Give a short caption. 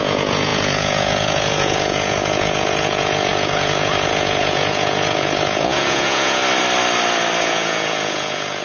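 Two-stroke chainsaw in a chainsaw mill running at full throttle, ripping lengthwise through a log to cut a board.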